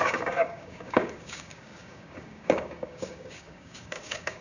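Bosch PTC 640 manual tile cutter scoring a 7 mm glazed tile: a short scratchy scrape of the scoring wheel across the glaze at the start, then sharp knocks about a second in and near three seconds, with lighter clicks of the carriage and handle on the rail.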